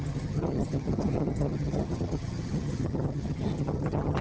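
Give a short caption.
Wind buffeting the microphone: a loud, rough, fluttering rumble.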